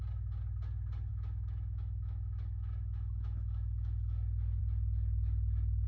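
Dayton Audio RS1200K 12-inch subwoofer playing a 20 Hz test tone, heard as a steady deep drone that grows a little louder toward the end. Faint, fast, even ticking runs over it: something in the kitchen rattling from the vibration.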